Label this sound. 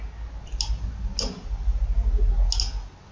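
computer mouse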